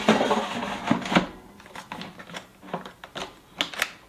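A Sauter air fryer's basket drawer slides into its housing with a scraping rub, then clicks sharply a few times as it is pushed home and latches shut near the end.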